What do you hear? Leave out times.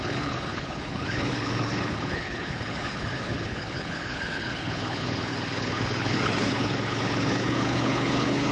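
Royal Enfield Interceptor 650's parallel-twin engine running while riding, under steady wind and road noise.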